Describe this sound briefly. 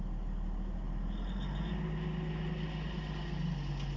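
Heavy diesel engines idling steadily.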